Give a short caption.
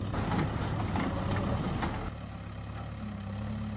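Engine idling sound of a backhoe loader, steady throughout, with three louder, rougher stretches that start and stop abruptly.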